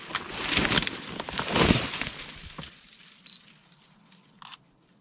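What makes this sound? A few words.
footsteps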